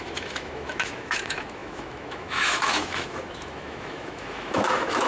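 Broken TV parts of plastic and sheet material being picked up off the pavement and handled: a few light clicks and rustles, then a louder burst of rustling and clattering near the end.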